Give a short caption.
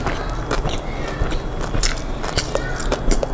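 A person chewing a full mouthful close to a clip-on microphone, with many irregular sharp mouth and food clicks.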